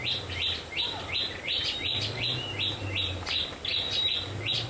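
A bird chirping over and over, short falling chirps at about three a second, with a faint low hum underneath.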